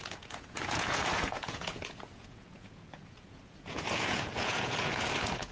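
A foil-lined crisp packet crinkling as it is handled, in two spells: one about half a second in and another about three and a half seconds in, with a quiet stretch between.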